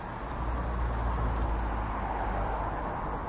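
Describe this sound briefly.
City street traffic heard from an upper floor, with one vehicle passing below.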